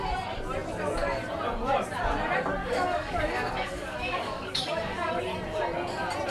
The Cove Inn Public House Portland Dorset UK